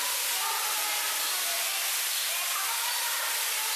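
Steady rushing hiss of falling water from a waterfall or water feature into a pond, with faint voices in the background.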